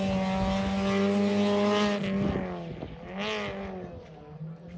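Hillclimb rally car's engine pulling hard at high revs, its pitch climbing slowly, then dropping about two seconds in. A quick rise and fall of revs follows, and the engine grows fainter as the car climbs away.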